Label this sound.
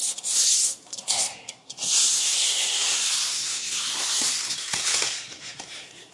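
tint film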